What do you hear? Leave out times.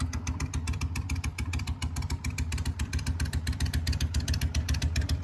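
Rebuilt Harley-Davidson Shovelhead V-twin running through custom exhaust pipes, a steady run of firing pulses.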